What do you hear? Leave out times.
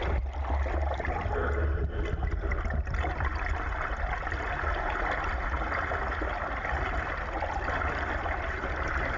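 Underwater water noise picked up by a GoPro in its waterproof housing on a pole.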